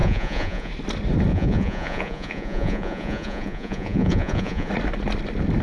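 Mountain bike rolling along a dirt singletrack: tyre noise and wind buffeting the microphone in gusts, with sharp clicks and rattles from the bike going over the rough ground.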